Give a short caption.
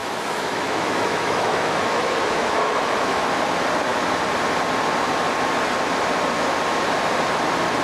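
A Forrest Model 236 bandsaw, running a 3/4-inch, 3-teeth-per-inch blade at 3,000 feet per minute, cutting quickly through 2-inch phenolic foam.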